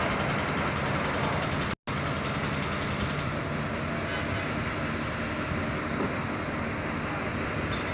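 Heavy diesel engines of a standing locomotive and a truck crane running steadily at idle. A high pulsing hiss over the engines stops about three seconds in, and the sound cuts out for an instant about one and a half seconds in.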